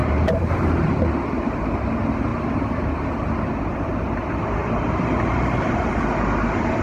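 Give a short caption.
City street traffic noise.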